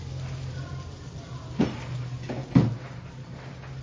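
A ladle stirring thick spaghetti sauce in a pot, with two sharp knocks of a utensil against the pot about two and three seconds in, over a steady low hum.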